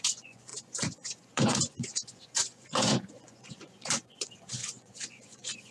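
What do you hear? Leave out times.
A stack of baseball trading cards being thumbed through by hand, each card slid and flicked off the pile: an uneven run of crisp card snaps and swishes, a few of them louder and longer.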